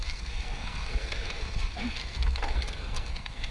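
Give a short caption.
Road bicycle riding on a dirt road: tyres crunching over grit and loose gravel, with scattered clicks and rattles from the bike. Wind rumbles on the camera microphone throughout.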